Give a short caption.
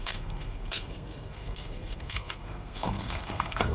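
Sharp plastic clicks and snaps as attachments are pulled off and clipped onto a Philips QG3322 multigroom trimmer, with its motor switched off. There are about six clicks.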